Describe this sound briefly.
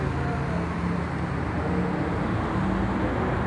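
Mercedes-Benz B200 Turbo's turbocharged four-cylinder engine idling steadily, heard against urban background noise with faint voices.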